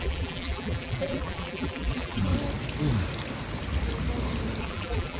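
Water running in a steady trickle, with a low rumble beneath it and a brief faint murmur of a voice about halfway through.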